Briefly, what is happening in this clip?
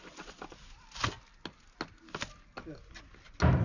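Wood knocking and cracking in irregular sharp strikes.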